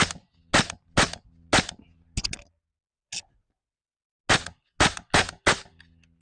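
Radical Firearms integrally suppressed 5.56 AR-15, with a 10.5-inch barrel and the suppressor built in, fired in quick strings. There are five fast shots, a pause of about two and a half seconds, then four more.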